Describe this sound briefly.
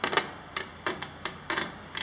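Suspension of a BOB Ibex bicycle trailer screeching each time it is worked up and down by hand.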